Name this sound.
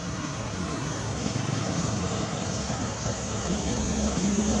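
vehicle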